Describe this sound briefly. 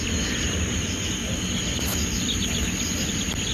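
Evening insect chorus, crickets trilling in a steady high-pitched drone.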